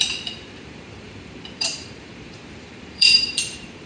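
Metal spoon clinking against a small glass jar of diced jalapeños as they are scooped out. There are a few light, ringing clinks spaced out, and the sharpest comes about three seconds in, followed quickly by another.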